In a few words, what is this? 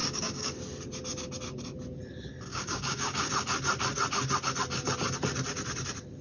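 drawing on canvas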